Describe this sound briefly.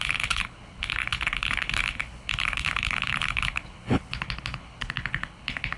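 Typing on an MW65 mechanical keyboard with Halu Halo switches, a polycarbonate plate and Akko ASA low-profile keycaps.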